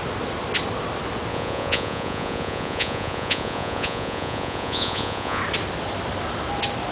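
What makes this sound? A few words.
flycatcher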